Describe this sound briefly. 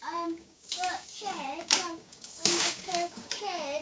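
A child's voice talking, with a few sharp handling noises from the cardboard toy box.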